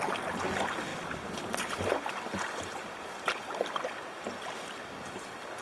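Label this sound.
kayak paddling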